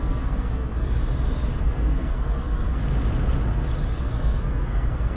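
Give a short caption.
Steady road and engine rumble inside a moving car's cabin, loud and unchanging throughout.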